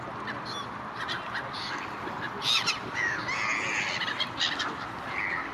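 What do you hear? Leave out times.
Gulls calling over the water in many short, repeated squawks, some loud, scattered throughout.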